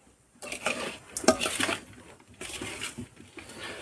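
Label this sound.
spoon and bowl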